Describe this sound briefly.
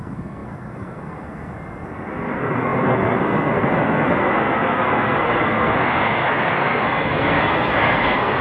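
The four Europrop TP400-D6 turboprop engines of an Airbus A400M Atlas during landing and rollout.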